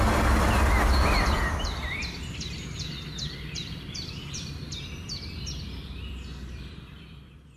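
A loud sound left over from the moment before fades away over about two seconds. A songbird then sings a run of about ten quick notes, each sweeping downward, repeated a little under half a second apart and fading out before silence near the end.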